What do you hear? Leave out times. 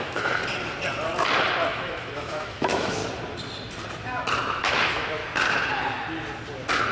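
Pickleball paddles striking the hard plastic ball and the ball bouncing on neighbouring courts.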